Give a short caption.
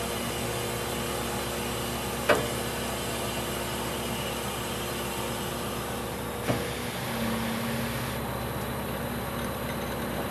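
Scania R730's V8 diesel engine idling as a steady low hum.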